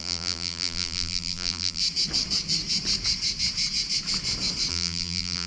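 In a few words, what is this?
cicada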